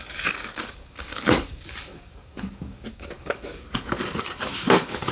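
Foam packing blocks rustling and scraping as they are pulled out of a 3D printer's enclosure by hand, with two sharp knocks, one under one and a half seconds in and one near the end.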